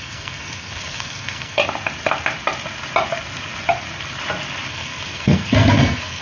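Sliced mushrooms, bacon, onion and garlic sizzling in olive oil in a non-stick wok. From about one and a half seconds in, a wooden spoon stirs and clacks against the pan, with one louder thump about five and a half seconds in.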